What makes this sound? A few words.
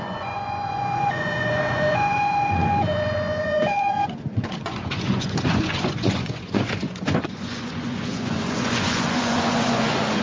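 truck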